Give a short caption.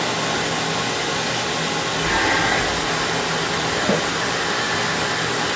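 CNC milling machine cutting 6061 aluminum with an end mill.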